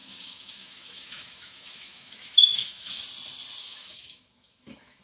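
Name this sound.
water tap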